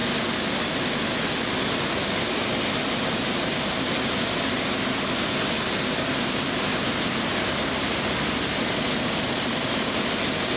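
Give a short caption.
Single-engine propeller light aircraft running steadily, engine and propeller noise mixed with rushing airflow as heard inside the cabin.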